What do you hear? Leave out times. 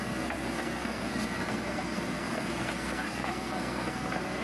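Shantui DH17 crawler bulldozer's diesel engine working under load, with a fast, dense clatter from its steel tracks as it pushes soil.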